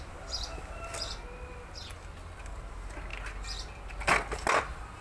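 Two sharp knocks about half a second apart, the second much louder.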